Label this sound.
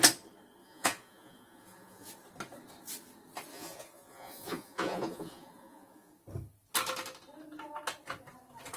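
embroidery machine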